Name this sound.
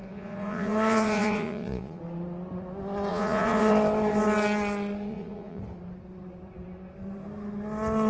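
race car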